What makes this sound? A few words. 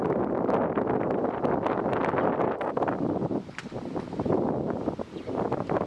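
brass band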